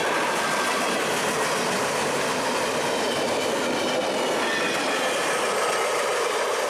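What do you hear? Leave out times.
Double-stack intermodal well cars rolling past close by: a steady, loud rush of steel wheels on rail with clickety-clack over the joints and thin, wavering wheel squeal above it.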